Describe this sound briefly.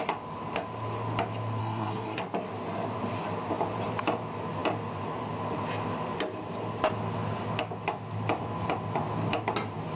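Metal potato masher mashing boiled potatoes in a nonstick frying pan: an irregular run of knocks and clicks as the masher presses down and strikes the pan.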